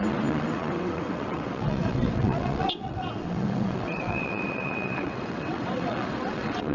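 Street traffic noise of cars running and passing, with a single high-pitched toot lasting about a second, roughly four seconds in.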